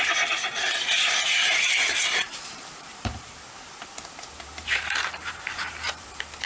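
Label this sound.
glue bottle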